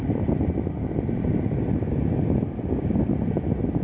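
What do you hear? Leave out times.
Car cabin noise: a steady low rumble with rushing air.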